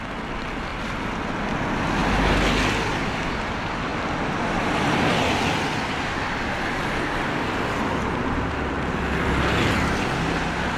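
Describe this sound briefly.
Several cars pass one after another on rain-soaked pavement, each one's tyre hiss swelling up and fading away. A steady hiss of rain and wet road noise runs underneath.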